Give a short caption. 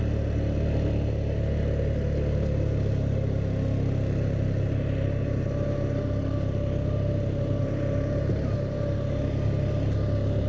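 ATV engine running steadily as the machine drives along a rough dirt trail.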